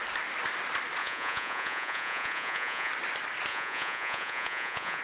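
An audience applauding: many hands clapping in a dense, steady stream.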